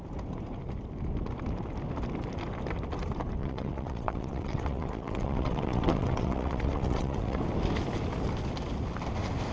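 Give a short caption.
Wind buffeting a helmet-mounted camera's microphone while a mountain bike descends fast over stony grass, with tyres rolling and the bike rattling and knocking over rocks.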